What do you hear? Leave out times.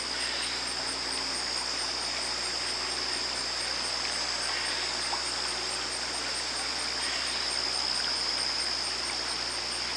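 Wetland insect chorus: a steady high-pitched insect drone with a faint, rapid ticking trill above it, over a soft even hiss.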